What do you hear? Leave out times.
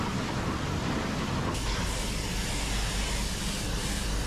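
Pressure washer spraying water onto a manure spreader to clean it: a loud, steady hiss of spray over a low motor hum.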